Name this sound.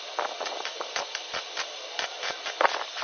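welder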